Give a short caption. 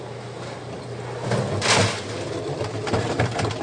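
Small portable cement mixer running, its drum turning and churning a batch of wet dyed concrete. A steady motor hum with a rhythmic chug from the turning drum.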